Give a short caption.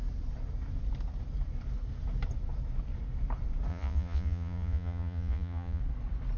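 Steady low rumble of a pickup truck's engine and tyres heard from inside the cab as it rolls slowly, with a few faint ticks.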